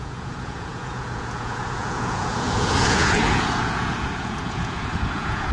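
Road traffic passing close by. A car's rush of tyre noise swells and fades about three seconds in. Near the end a heavier low rumble buffets as a utility truck goes past.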